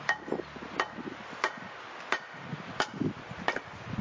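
A wooden baton striking the back of a large forged froe's blade six times, about one blow every two-thirds of a second, driving it down through a round of wood to split it.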